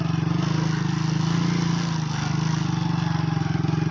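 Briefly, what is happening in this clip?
Motorcycle engine running steadily while riding.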